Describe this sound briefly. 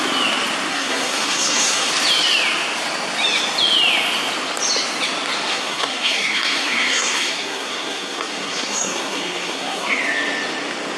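Outdoor ambience with a steady background hiss. Short, high, falling bird chirps are scattered throughout.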